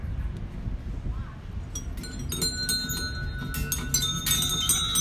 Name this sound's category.
Soundscapes > Urban